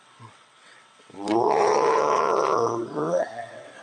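A loud, drawn-out growl, about two seconds long, steady in pitch and then sagging and fading near the end.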